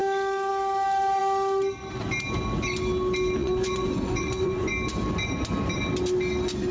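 Union Pacific GP15-1 diesel switcher passing close by. Its air horn sounds one long blast of about two seconds, then its bell rings in steady strokes over the rumble of the engine and wheels.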